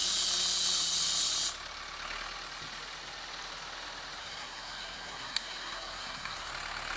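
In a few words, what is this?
tractor engine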